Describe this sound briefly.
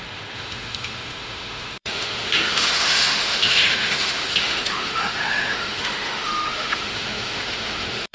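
Chickens clucking off and on over a steady sizzle from a wok of stir-fried beef and vegetables.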